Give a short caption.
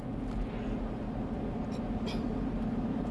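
Steady low rumble of a car driving, heard from inside the car.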